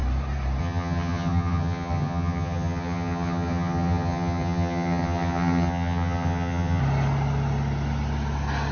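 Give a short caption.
Heavy diesel earthmoving engine running under varying load, its speed rising and falling several times as the machine works.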